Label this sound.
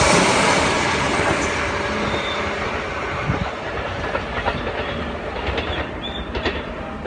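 train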